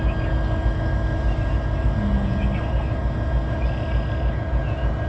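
Canadian Pacific EMD SD70ACu diesel-electric locomotive idling, a steady low rumble with a constant hum.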